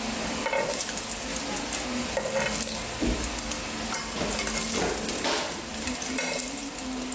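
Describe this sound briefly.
Chicken pieces sizzling in butter in a stainless steel pan, with metal tongs clicking and scraping against the pan as the lightly browned pieces are lifted out.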